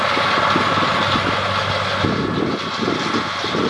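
Challenger MT955B four-wheel-drive tractor's 460-horsepower engine running steadily under load while pulling a disc-chisel-disc through corn stubble, with irregular clattering from the tillage tool from about two seconds in.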